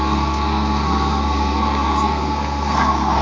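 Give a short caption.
Hitachi EX120 long-reach excavator's diesel engine running steadily under hydraulic load while the boom and bucket dig mud out of a ditch. A few short, sharp knocks of the bucket and linkage stand out over the engine.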